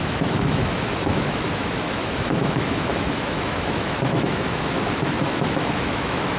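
Distant fireworks shells bursting as a scatter of dull thuds and pops at irregular intervals, several close together about two and a half seconds in and again about four seconds in. Beneath them are a steady hiss and a continuous high insect trill.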